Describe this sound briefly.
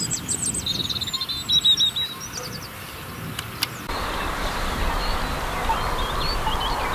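Small songbirds singing in quick high trills and runs of repeated notes.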